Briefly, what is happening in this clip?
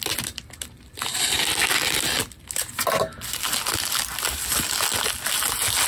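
Packaging bag crinkling and tearing as a box is worked out of a tight bag: irregular crackles and snaps.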